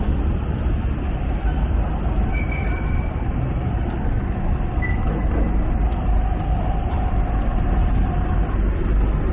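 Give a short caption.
City street traffic: a steady low rumble of passing vehicles.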